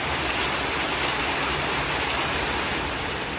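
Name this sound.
ambient noise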